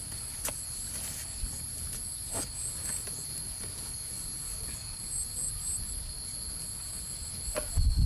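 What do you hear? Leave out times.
Insects calling: a steady high trill, with a cricket chirping in short runs of three or four pulses.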